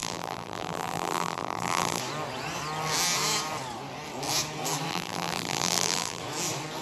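Several radio-controlled 2WD off-road buggies racing on a dirt track, their motors whining up and down in pitch as they accelerate and brake, with short bursts of tyres scrabbling on loose dirt.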